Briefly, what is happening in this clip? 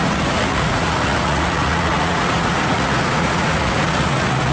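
Heavy diesel truck engine running steadily as a tractor unit with a lowboy trailer drives past, with road and traffic noise.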